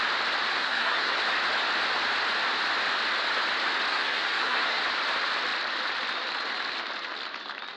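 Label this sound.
audience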